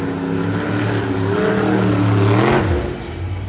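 Monster truck engine revving hard in the arena, its pitch climbing and wavering to a peak about two and a half seconds in, then falling off sharply as the throttle is cut. A short burst of noise comes at the drop and again near the end.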